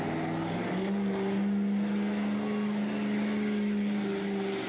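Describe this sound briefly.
Street diesel pulling truck's engine running hard at high revs under load.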